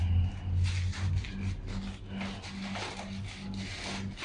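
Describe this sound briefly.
Irregular rustling and rubbing of handmade craft-paper flowers and leaves being handled and pressed into place on a decorative stand, over a steady low hum.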